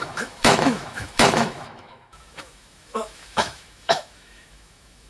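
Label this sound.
gunshot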